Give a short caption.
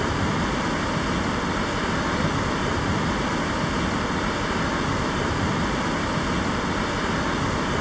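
Steady wash of surf breaking and running up a sandy shore, with wind rumbling on the microphone.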